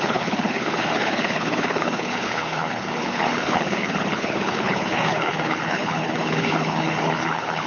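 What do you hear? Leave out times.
A UH-60 Black Hawk helicopter hovering low and descending to land, its main rotor and engines running with a loud, steady thrum.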